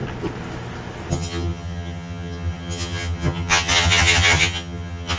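Typing on a computer keyboard: a quick run of key taps about three seconds in and another near the end, after a mostly quiet start with a single tap.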